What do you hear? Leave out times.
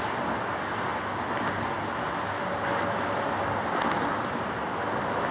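Steady urban road-traffic noise.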